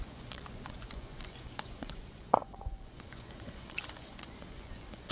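Chopped vegetables tipped from earthenware bowls into an earthenware pot, with soft scattered clicks and scrapes as the pieces fall and the bowl is scraped out. One sharp clink of ceramic on ceramic, with a brief ring, comes about two and a half seconds in.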